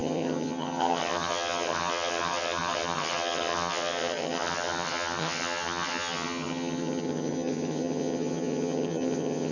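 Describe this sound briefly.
Chinese 62cc clone chainsaw's two-stroke engine running just after a cold start. It idles steadily.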